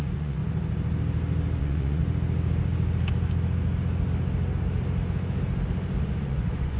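Cummins turbo-diesel engine of a Dodge Ram pickup pulling steadily in fourth gear at about 1,800 rpm, heard from inside the cab as a low, steady drone that grows a little louder about half a second in. A single short click about three seconds in.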